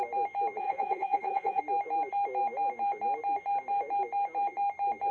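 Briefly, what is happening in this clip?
NOAA weather alert radios sounding a Severe Thunderstorm Warning.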